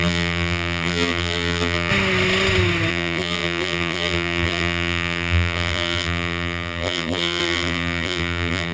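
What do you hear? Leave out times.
KTM SX 105 two-stroke dirt bike engine, revved hard and shut off again and again as it is ridden around a motocross track, with a steady rush of wind noise.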